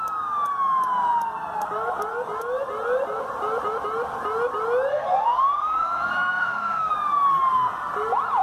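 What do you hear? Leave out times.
Fire truck sirens.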